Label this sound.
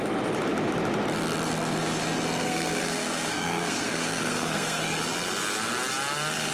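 rotary saw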